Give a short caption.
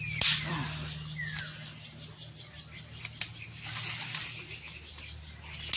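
Insects trilling steadily at a high pitch.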